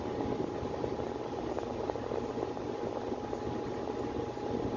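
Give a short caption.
Miller E2 series furnace running in heating mode: a steady rush of moving air from the blower, with a low hum and a thin, constant whine above it.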